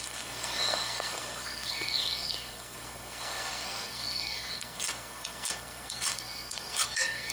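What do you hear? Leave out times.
A ferro rod scraped hard with a striker about a dozen times in quick succession, throwing sparks onto tinder to light a fire.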